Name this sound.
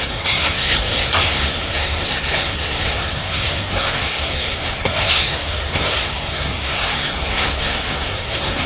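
cloth rubbing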